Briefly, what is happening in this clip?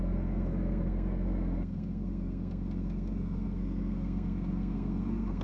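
Bobcat E10 mini excavator's small three-cylinder diesel engine running steadily under load while the machine tracks and digs, with a few knocks from the bucket and tracks.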